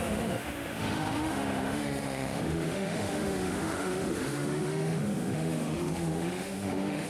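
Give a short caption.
Several motocross dirt bike engines racing, their pitch rising and falling continuously as the riders open and close the throttle and shift gears.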